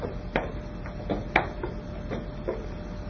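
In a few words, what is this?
rocker board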